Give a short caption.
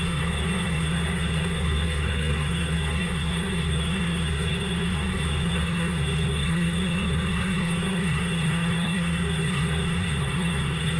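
Align T-Rex 550 electric RC helicopter in flight, heard from its own onboard camera. Its motor, gears and main rotor give a loud, steady whine over a low hum, at a nearly unchanging pitch.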